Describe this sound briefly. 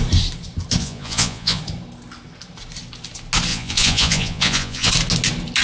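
Gloved hands opening a black Gold Rush trading-card pack: the pouch crinkles and rustles in irregular bursts.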